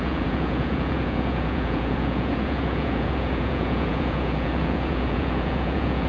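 Strong wind blowing across the microphone: a loud, steady rushing noise, heaviest in the low end.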